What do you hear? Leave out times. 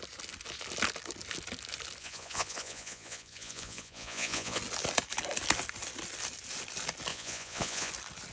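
Cellophane shrink-wrap being torn and peeled off a cardboard box by hand: continuous crinkling and crackling, dotted with many sharp little snaps.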